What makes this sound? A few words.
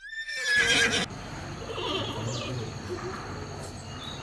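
horse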